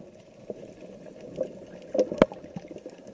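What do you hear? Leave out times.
Underwater sound through a camera carried on a speargun: a steady, muffled water rush with scattered sharp clicks and knocks.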